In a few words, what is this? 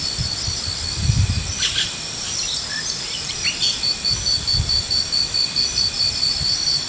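insect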